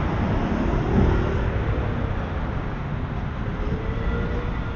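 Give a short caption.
Road traffic on a busy city street: cars passing steadily.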